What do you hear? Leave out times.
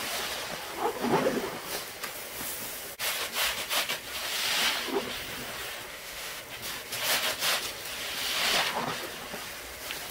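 Gloved hand squeezing and scooping thick cleaner foam with a sponge: soft wet squelches and the fizzing crackle of the suds, coming in several separate swells.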